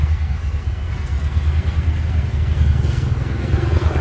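A steady low motor drone, like an engine running, with no clear events above it.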